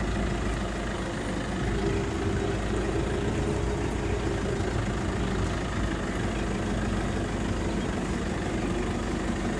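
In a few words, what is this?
car engine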